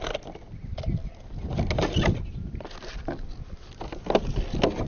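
Drone packaging being handled: plastic and paper rustle and the foam tray knocks as the propeller guards, a plastic bag of spare propellers and the instruction manual are lifted out of the box. There are scattered light clicks and knocks over a low steady rumble.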